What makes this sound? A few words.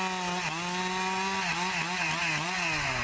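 chainsaw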